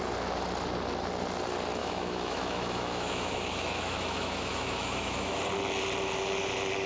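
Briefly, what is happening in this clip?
Goodyear blimp Wingfoot One's (a Zeppelin NT) propeller engines running steadily as the airship lifts off and climbs away, with a slow downward sweep in the pitch of the noise.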